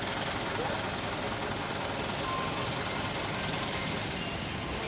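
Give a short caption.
Steady street noise with a vehicle engine running, and faint voices.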